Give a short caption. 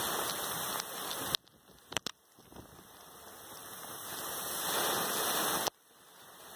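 Heavy tropical-storm rain pouring down, a steady rush that swells and eases in waves, with a few sharp taps. The sound cuts out abruptly for a moment several times.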